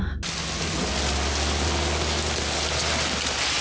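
Heavy rain falling steadily, starting about half a second in, with a low steady hum beneath it.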